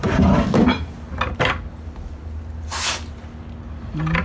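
Wooden butcher-block cabinet being opened and rummaged: its doors and drawer knock and clunk a handful of times, the sharpest knock just under a second in, with a brief scrape of wood about three seconds in.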